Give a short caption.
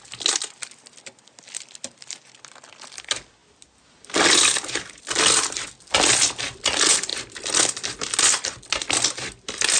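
Hands pressing and stretching glossy slime, a dense run of crackles and pops as trapped air squeezes out.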